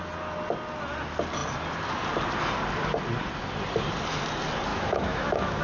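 Knife chopping boiled pork liver and lung on a wooden cutting board: about seven sharp, irregular knocks, coming quicker near the end, over steady street traffic noise.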